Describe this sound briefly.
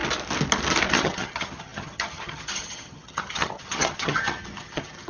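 Puppies scuffling and play-biting in a wire pen: paws scratching and pattering, with rattling clicks and small puppy noises.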